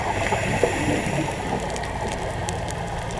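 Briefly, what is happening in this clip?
Underwater ambience heard through a GoPro's waterproof housing: a muffled, steady rush of water, with louder swells now and then.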